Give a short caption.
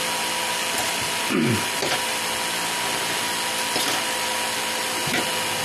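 A few light clicks and taps of small tools on the bench.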